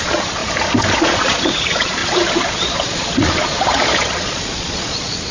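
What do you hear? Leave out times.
Shallow river water running and trickling.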